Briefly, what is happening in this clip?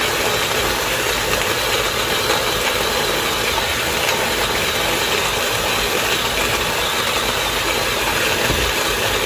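Lido 3 hand coffee grinder driven by a Tacklife cordless screwdriver motor, its burrs grinding coffee beans with a steady gritty whirr.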